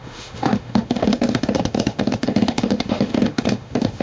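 Hands handling a hard plastic toy carrying case: a rapid, irregular run of small clicks and taps that starts about half a second in and stops just before the end.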